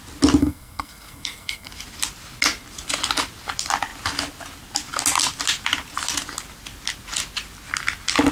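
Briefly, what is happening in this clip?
Tissue paper crinkling and small plastic toy pieces tapping as a blind-box toy is unwrapped by hand.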